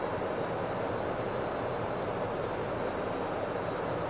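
Steady outdoor background noise, an even low rumble with no distinct events.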